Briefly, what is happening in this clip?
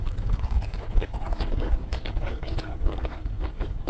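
Close-miked chewing and crunching of food by a person eating, with many short sharp clicks and crunches coming in a dense, irregular run.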